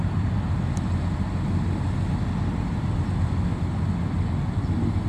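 Kubota DC93 combine harvester's diesel engine running steadily with a low, even hum.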